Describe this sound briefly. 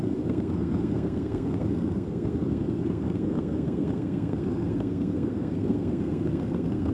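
Steady cabin noise of a Ryanair Boeing 737 airliner climbing out after take-off: an even, low drone of jet engines and airflow heard from inside the passenger cabin, with no change in level.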